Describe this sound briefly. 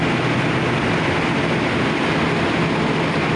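Steady drone of a large ship's machinery: a constant low hum under an even rushing noise, unchanging throughout.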